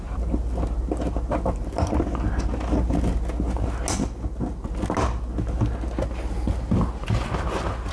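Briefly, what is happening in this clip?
Styrofoam cooler boxes being handled and strapped down: scattered light knocks, scrapes and clicks at irregular times, over a faint steady low hum.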